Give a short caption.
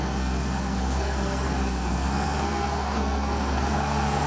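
Electric motors of a radio-controlled toy excavator whining as the boom, arm and bucket move, the pitch stepping up and down with each motion. A few sharp clatters.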